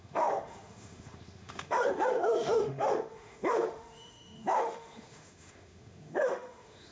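Young Rottweiler barking at a cobra it is confronting: short, separate barks, with a quick run of several about one and a half seconds in, then single barks a second or so apart.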